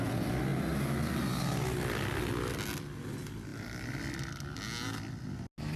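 A pack of enduro dirt bikes revving hard as they take off from a mass start. The engines grow fainter about halfway through as the bikes pull away, and the sound cuts out for an instant near the end.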